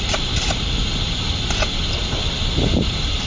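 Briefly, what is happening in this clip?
Stick-welding arc from a small inverter welder hissing steadily as a joint in a steel tube frame is welded, with irregular sharp crackles and pops.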